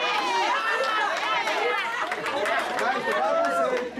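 A room full of people laughing and chattering at once, many voices overlapping in reaction to a joke.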